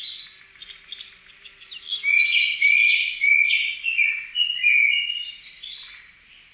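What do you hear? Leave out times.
A songbird singing.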